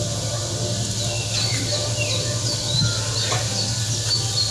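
A metal spoon scraping roasted acorn squash flesh out of the skin and knocking against a glass bowl: soft scrapes and a few light clicks, the sharpest a little before the end. Faint high chirps sound now and then behind it.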